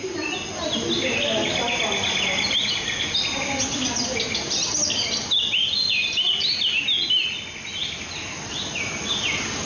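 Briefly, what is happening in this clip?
Recorded birdsong with an insect chorus from a theme-park attraction's sound system.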